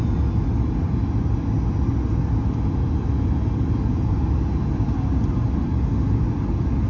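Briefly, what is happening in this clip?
Steady cabin noise inside a Boeing 737 MAX 8-200 on approach: rushing airflow and the hum of its CFM LEAP-1B engines, heavy in the low end, with a few faint steady tones above it.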